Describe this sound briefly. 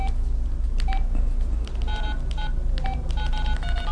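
Touch-tone keypad beeps, each a short two-note tone as when keys on a phone keypad are pressed.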